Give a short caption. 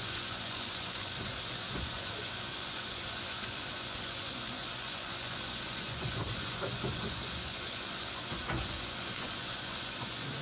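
Beef and long green onion sizzling in a frying pan, a steady frying hiss that eases slightly over time.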